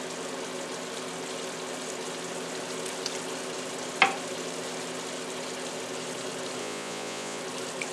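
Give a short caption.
Diced tomatoes, spinach and onion sizzling steadily in a skillet over a low hum.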